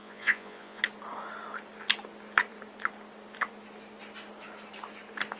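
A person chewing a jelly bean with the mouth close to the microphone: faint sharp chewing clicks about twice a second, growing sparser and fainter after about four seconds.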